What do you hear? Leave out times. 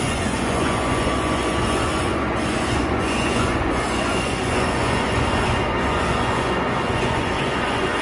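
Milling machine cutting a helical flight into a steel injection-molding screw with an end mill: a steady, continuous metal-cutting noise with thin steady tones over it and the machine's running hum beneath.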